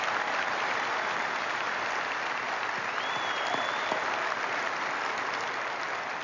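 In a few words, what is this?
crowd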